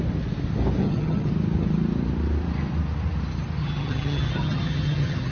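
Motor vehicle engine running, a low steady rumble, as from the wheel loader working the earth piles or a car idling close by.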